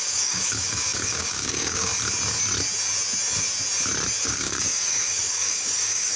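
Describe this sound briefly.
Electric hand mixer running steadily, its wire beaters creaming a thick butter-and-sugar batter, with scattered clicks of the beaters against the bowl.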